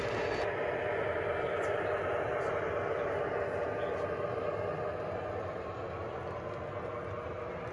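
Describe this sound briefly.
O-gauge three-rail model trains running, with wheels clattering over the track joints and sound-system running effects.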